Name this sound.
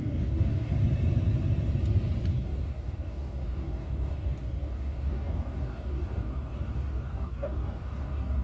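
blower fan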